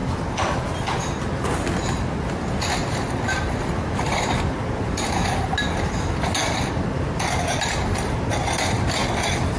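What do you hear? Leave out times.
Packing a cardboard carton with stacked ceramic bowls: irregular clatters, knocks and scrapes of the bowls against each other and the box, with cardboard flaps rustling and creaking, over a steady low hum.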